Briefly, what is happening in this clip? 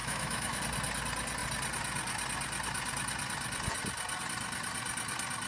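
Home-built miniature steam engine on a model Hornsby chain crawler running steadily, a constant hiss of steam over its mechanical running noise, with a few sharp knocks.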